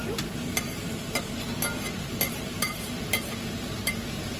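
A knife clinking sharply against a plate about eight times, roughly twice a second, as sliced onion is scraped off it into a pot, over the steady sizzle of pork belly frying in the pot.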